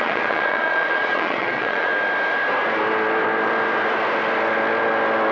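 CB radio receiver on channel 28 hissing with open-channel static, a steady high whistle held throughout. From about two and a half seconds in until near the end, a second carrier comes in as a buzzing hum with several steady tones, then drops out.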